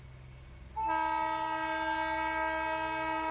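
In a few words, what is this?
train horn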